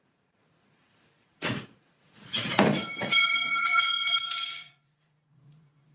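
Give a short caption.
A few short thuds.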